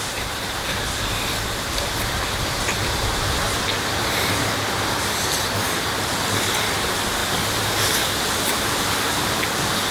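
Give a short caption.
Steady outdoor background noise, like distant traffic.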